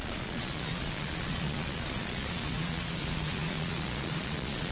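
Steady rushing of a mountain river or stream in the gorge below, with a faint low hum underneath that does not change.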